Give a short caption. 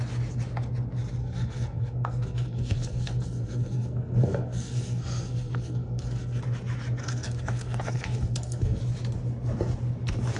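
A sheet of paper being folded and creased by hand on a tabletop: scattered crinkles, rubs and crackles.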